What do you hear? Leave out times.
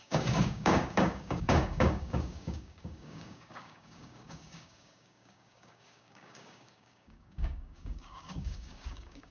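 Popcorn rustling and crackling as a person shifts about in a plastic tub full of it.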